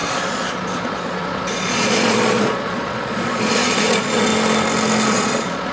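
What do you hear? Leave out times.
Wood lathe running with a steady motor hum while a hand chisel shaves a spinning wooden spindle.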